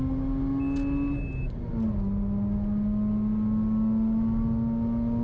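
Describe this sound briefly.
Mazda RX-8's 13B Renesis two-rotor rotary engine accelerating hard, heard from inside the cabin.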